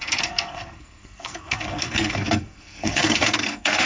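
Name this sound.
VCR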